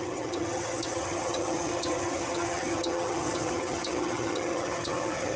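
A clock ticking steadily, about once a second, over a steady low electrical hum.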